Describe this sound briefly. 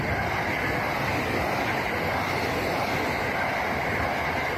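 A JR West 683 series electric express train running through the station at speed.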